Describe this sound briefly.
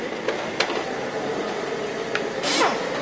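Assembly-line machinery humming steadily, with a few light clicks.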